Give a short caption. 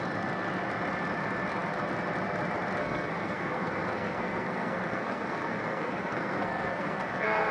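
Cars of an O-gauge model freight train rolling past on three-rail track, a steady rumble of wheels on the rails.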